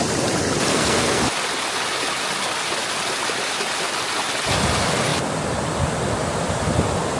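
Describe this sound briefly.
Mountain stream water rushing.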